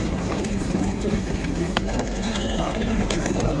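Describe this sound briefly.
Indistinct background voices of several people talking at once, steady throughout, with scattered small clicks and knocks.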